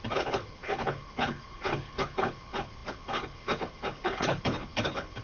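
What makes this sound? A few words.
wrench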